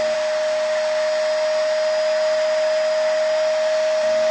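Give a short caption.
A rotary multitool's motor spins a small grinding stone freely with a steady high whine.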